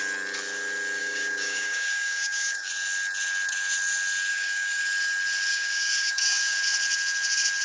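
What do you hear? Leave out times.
Airbrush hissing as it sprays silver chrome paint in light passes, with a steady hum beneath.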